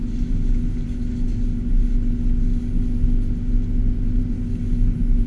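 Car cabin noise while driving on a snow-covered road: a steady low rumble of tyres and running gear under a constant low hum.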